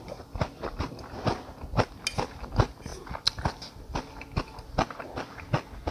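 Close-miked mouth sounds of a person chewing a mouthful of beef brisket and rice noodles: irregular short clicks and smacks, a few each second.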